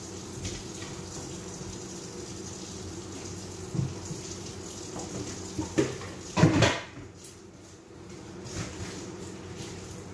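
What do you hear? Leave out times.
Dishes, pots and cutlery being washed in a kitchen sink: irregular clinks and clatters over running tap water.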